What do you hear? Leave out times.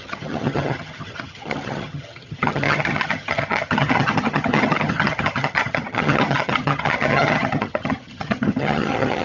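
A balled-up cloth rubbed hard back and forth over black textured wrap film on a wooden speaker box, pressing the film down: a rasping scrub in long runs of quick strokes with short pauses.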